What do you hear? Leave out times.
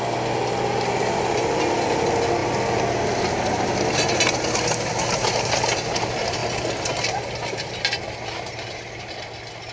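Case IH Quadtrac 620's six-cylinder diesel engine running steadily under load as it pulls an 8 m Horsch Tiger cultivator.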